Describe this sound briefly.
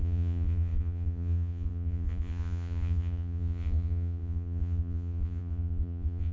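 Car engine and tyre rumble heard from inside the cabin while driving, a steady low drone with faint road hiss.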